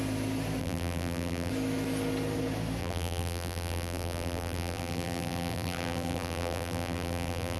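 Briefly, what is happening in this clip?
Hitachi Zaxis 130 amphibious excavator's diesel engine running steadily as the machine digs, its note shifting in pitch several times as the load changes.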